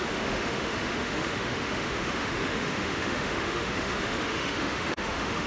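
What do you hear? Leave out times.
Steady rushing of a flood-swollen mountain river, a muddy torrent in spate.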